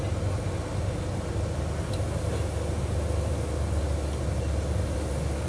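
King Long XMQ6871CY bus heard from inside the passenger cabin while driving: a steady low rumble of engine and road noise.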